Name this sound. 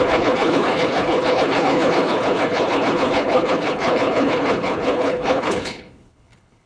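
engine starter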